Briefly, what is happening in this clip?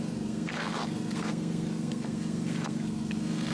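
A steady mechanical hum from machinery running on the building site. Over it come a few brief scrapes of a plasterer's float and straightedge drawn across wet base mortar sprayed onto insulation boards, levelling the layer.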